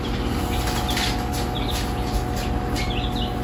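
A few faint, short bird chirps over a steady low hum and rumble, with soft scattered clicks.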